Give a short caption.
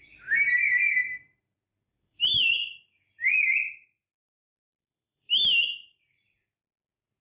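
Black-capped lory calling.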